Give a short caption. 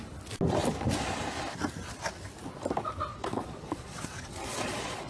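Scattered knocks, taps and clinks of bowls and utensils being handled on a table, with chickens clucking now and then.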